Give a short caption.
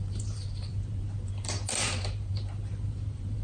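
Thin plastic cover strip being handled and pressed onto a computer screen's bezel: scattered light clicks and scrapes.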